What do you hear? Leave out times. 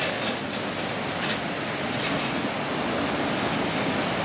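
Muddy flash-flood water rushing across a road through a rocky wadi: a loud, steady roar of torrent.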